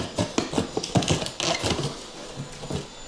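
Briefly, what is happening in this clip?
In-ceiling speaker being handled and fitted into its drywall ceiling cutout.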